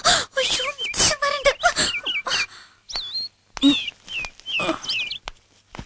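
High-pitched, wavering squeals from a person in the first half, followed by thin, whistle-like chirps that slide up and down in pitch.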